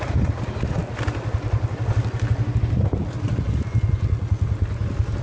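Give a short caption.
Small motorbike engine running steadily at low speed, with wind on the microphone and several sharp knocks during the ride.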